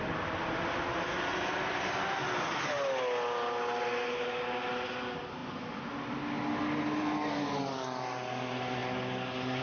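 Two sports cars passing at speed one after the other, engines at high revs; each engine note drops in pitch as the car goes by, about two and a half seconds in and again about seven and a half seconds in, then holds steady as the car pulls away.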